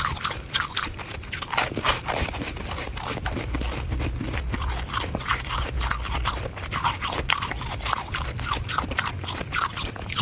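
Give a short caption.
Soft freezer frost crunching in a dense, continuous run of crisp crackles.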